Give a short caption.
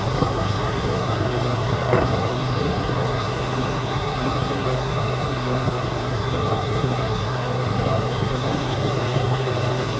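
Polaris Ranger 4x4 utility vehicle's engine running with a steady low drone while driving.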